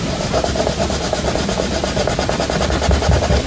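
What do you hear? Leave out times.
Orange Crayola colored pencil shading on paper, held flat and pressed down hard: a faint, continuous scratchy rubbing of the pencil strokes.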